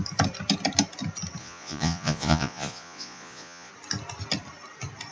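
Typing on a computer keyboard: a quick run of keystrokes for about three seconds, a short pause, then slower, scattered keystrokes.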